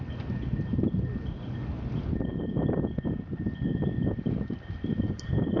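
Wind buffeting the microphone in an uneven low rumble, with a faint steady high tone underneath.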